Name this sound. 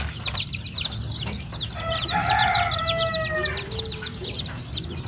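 chick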